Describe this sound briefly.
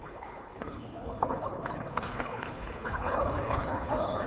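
Volleyball players' voices calling out across a large gymnasium, with a few sharp knocks of the ball being struck and hitting the wooden court.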